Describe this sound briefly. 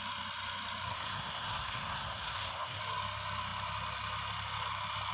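Fiat 480 tractor's diesel engine running steadily under load as it pulls a seed-drill implement through tilled soil.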